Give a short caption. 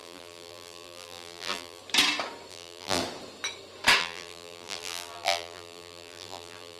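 Utensils clinking and knocking against dishes or a pot.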